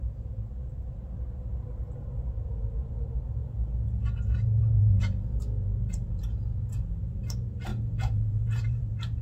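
A run of about a dozen small, sharp, irregular clicks starting about three and a half seconds in, like metal feeding tongs clicking, over a low steady hum.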